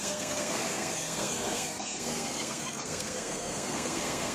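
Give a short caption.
A procession of 50cc two-stroke mopeds riding past one after another, their small engines running in a steady, unbroken stream of noise.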